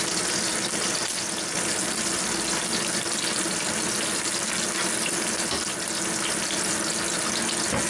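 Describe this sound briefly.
Fish pieces sizzling as they fry in oil in a pan, with a few sharp clinks of a metal spatula against the pan as they are turned.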